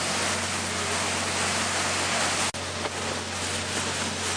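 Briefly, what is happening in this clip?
Tour boat's engine running with a steady low drone under the rush of its wake and wind on the microphone.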